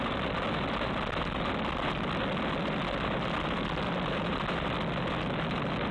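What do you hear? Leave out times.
Loud, steady wind rushing over the camera's microphone as a bicycle speeds downhill, an unbroken roar with no let-up.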